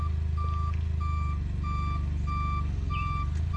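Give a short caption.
The engine of the machine lifting the glass runs steadily with a low hum.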